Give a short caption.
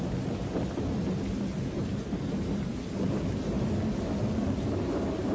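Loud, steady rumble of stormy wind.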